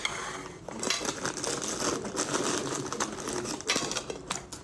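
Rapid clicking and clattering of objects being handled on a kitchen counter, busiest through the middle of the stretch.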